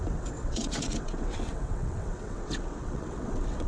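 Steady wind rumble on the microphone and water moving along an inflatable pontoon boat, with a few sharp clicks and knocks about a second in and another near three seconds.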